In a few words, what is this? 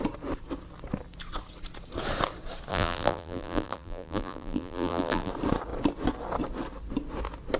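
ice chewing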